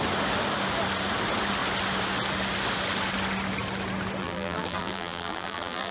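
Small waves breaking and washing over shallow water at the shoreline, a steady rush of surf that swells a little near the end as a wave rolls in.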